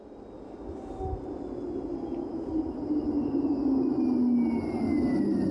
Soundscapes > Urban
final tram 12
finland, hervanta, tram